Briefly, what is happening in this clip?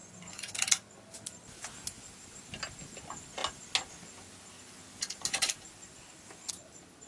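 Irregular metallic clicks and clinks of steel footrest mounting brackets and their bolts being handled and offered up against a motorcycle's engine and frame.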